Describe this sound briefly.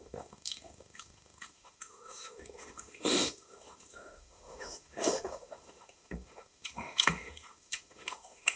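Close-up mouth sounds of a person eating spicy beef-intestine hotpot with rice: irregular wet chewing, clicks and smacks.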